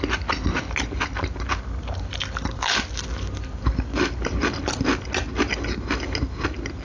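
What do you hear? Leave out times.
Biting and chewing into an open-faced sandwich on toasted bread topped with cucumber slices: loud crunches of the toast at irregular intervals, with many smaller crunching clicks of chewing between.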